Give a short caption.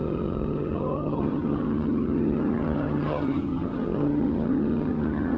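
Yamaha dirt bike engine revving up and down as it is ridden along a hilly dirt trail, its pitch rising and falling again and again with throttle and gear changes.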